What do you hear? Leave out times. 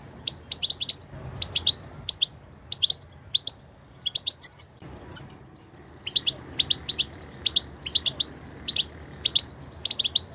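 European goldfinch singing.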